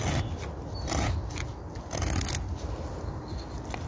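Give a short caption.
Knife blade shaving thin curls off a stick of wood to make a feather stick for kindling.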